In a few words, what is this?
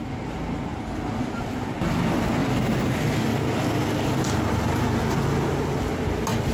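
screwdriver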